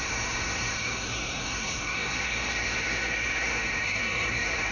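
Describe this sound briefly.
Corded electric hair clipper buzzing steadily as its blade cuts a line design into very short hair.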